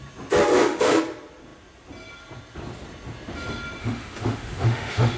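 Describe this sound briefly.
Susquehanna 2-8-2 #142's Reading six-chime steam whistle.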